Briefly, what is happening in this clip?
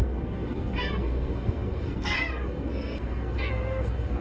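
Domestic cat meowing.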